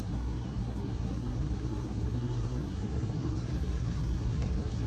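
SpeedSTR race car's engine running after a push start, the car rolling off over gravel under its own power; a steady low drone that grows slightly louder.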